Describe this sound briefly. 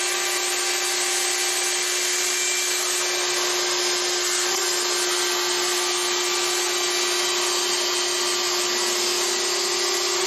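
A Carbide 3D Shapeoko CNC router's spindle running as it cuts a black plastic sheet, together with a shop vacuum hose sucking up the chips: a loud, steady hiss with a steady whine.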